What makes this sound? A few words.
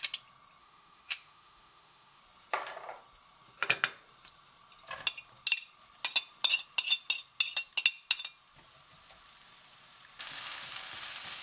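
frying food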